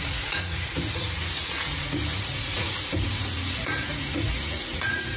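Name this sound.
frying food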